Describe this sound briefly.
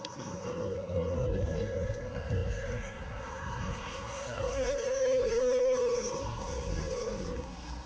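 FMS Futura electric ducted-fan model jet flying overhead, its fan giving a steady high whine that swells and fades as it passes.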